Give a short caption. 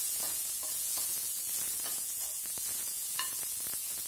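Shallots, garlic and green chillies sizzling in hot oil in an aluminium pressure pan while a perforated steel ladle stirs and scrapes them around the pan.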